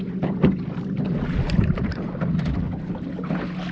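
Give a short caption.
Electric trolling motor humming steadily as it holds the boat, with wind on the microphone and light knocks from tackle and water against the hull.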